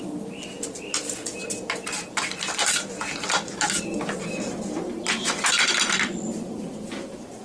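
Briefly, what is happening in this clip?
A dog sniffing and nosing at a wooden sliding puzzle board, with repeated bursts of wooden clicks and knocks as the sliding wooden covers are pushed and clatter onto the paving.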